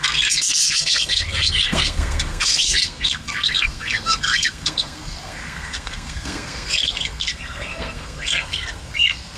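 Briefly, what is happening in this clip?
A flock of budgerigars chattering and chirping, with fast warbling that comes in dense bursts and dies down briefly in between.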